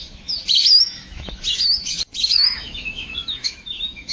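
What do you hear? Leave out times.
Birds chirping and calling.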